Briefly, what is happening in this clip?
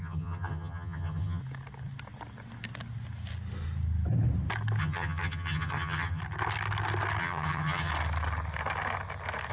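Whisky poured from a bottle over ice in a glass mug.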